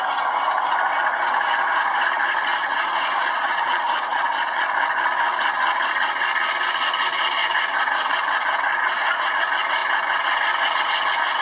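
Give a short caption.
Sound decoder in an HO-scale GE C40-8M locomotive model playing a Dash 8 diesel prime mover through the model's small speaker, running steadily and stepping up as the throttle is raised.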